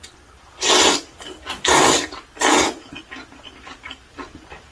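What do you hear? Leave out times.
A person eating rosé maratang noodles close to the microphone.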